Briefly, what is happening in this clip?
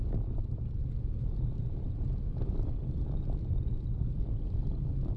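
Wind buffeting the microphone of a camera riding along on a bicycle: a loud, steady low rumble, with a few brief knocks.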